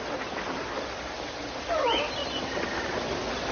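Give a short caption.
A few short, high bird chirps.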